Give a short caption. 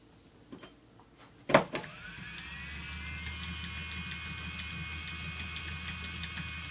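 Phoenix electric motor spinner driving its flyer while flax is spun.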